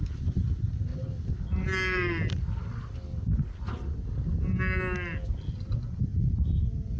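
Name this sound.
wildebeest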